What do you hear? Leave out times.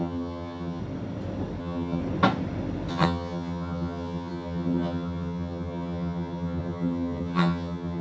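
NS VIRM double-deck electric train running steadily, heard from the driver's cab as a low rumble. Its wheels give several sharp knocks over the track.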